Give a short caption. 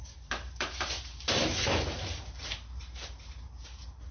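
Rummaging through stored items: irregular knocks, thuds and rustling as plastic bins and crates are lifted and set down.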